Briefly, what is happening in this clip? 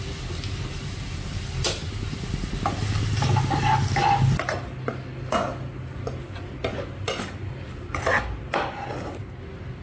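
Stir-fried squid sizzling in a stone-coated nonstick wok while a metal spatula stirs and clacks against the pan.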